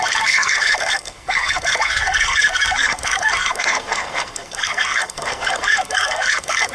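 Spinning fishing reel being cranked against a hooked bass, giving a steady fast scratchy clicking. Near the end a person lets out a short falling exclamation.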